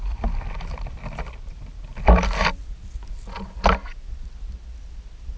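Handling noise on the camera as a Barbary macaque bumps and moves it: close rustling, then two knocks about a second and a half apart, the first the louder, over a low rumble.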